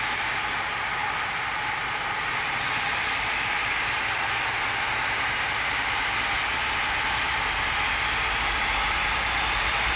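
Class 47 diesel locomotive's Sulzer twin-bank V12 engine running as the locomotive pulls its train out and passes close by. The sound grows steadily louder and deeper.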